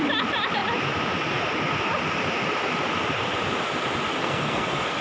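Muddy floodwater of a swollen river rushing past, a steady even rush of water noise.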